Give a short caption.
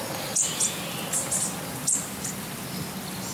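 Bird chirps.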